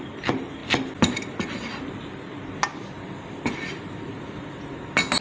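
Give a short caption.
Kitchen knife chopping on a cutting board.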